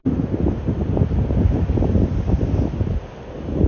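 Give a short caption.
Ocean surf washing up a beach, a steady rushing wash.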